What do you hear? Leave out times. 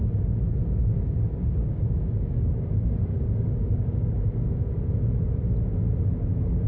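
Steady low rumble of a moving car heard from inside its cabin: tyre and engine noise while driving along a highway.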